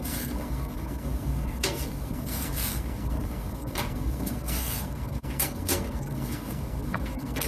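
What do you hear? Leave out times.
Fingers twisting fishing line, wrapping the tag end around the main line for a clinch knot. Faint rubbing with scattered small ticks.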